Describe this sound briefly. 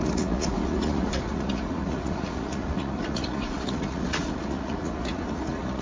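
Steady low hum of a car's cabin with the engine running, with scattered light clicks and rustles from hands handling food and paper napkins.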